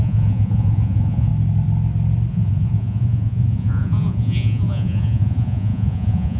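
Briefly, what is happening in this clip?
Turbocharged 4.1-litre stroker Buick V6 of a 1987 Regal Turbo T idling steadily.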